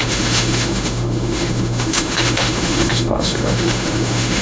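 Clear plastic bag crinkling and rustling as hands unwrap a handheld radio transmitter, with two sharp crackles about two seconds in. A steady low hum sits underneath.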